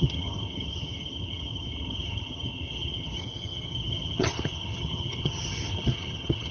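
Steady high trill of crickets, with a few soft low knocks and one sharp click a little past halfway.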